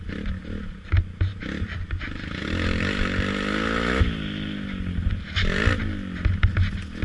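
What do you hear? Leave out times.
Youth ATV engine heard from on board, revving up and dropping back again and again as the throttle is worked.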